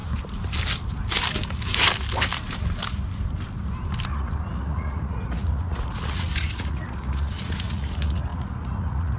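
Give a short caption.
Footsteps crunching and shuffling over dry fallen leaves and loose stones, a run of irregular short crackles, under a steady low rumble.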